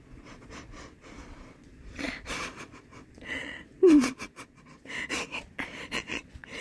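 A woman's short, loud cry falling in pitch about four seconds in, followed by quick, breathy panting.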